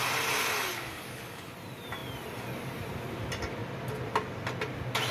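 Handheld power grinder grinding metal on a truck cylinder head, its motor spinning down about a second in. A few sharp metal clicks and taps follow, then the grinder starts up again near the end.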